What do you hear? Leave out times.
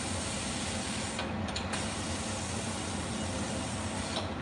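Steam hissing steadily out of a pressure cooker as its whistle weight is held up with a ladle to release the pressure by hand.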